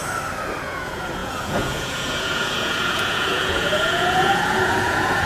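Aichi Loop Railway 2000 series electric train pulling away from the platform. A hiss at the start, then the traction motors' whine rises steadily in pitch from about three and a half seconds in as the train accelerates.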